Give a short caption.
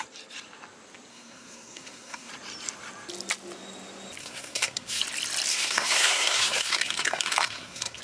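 Hands washing raw lobster meat in a steel bowl of water.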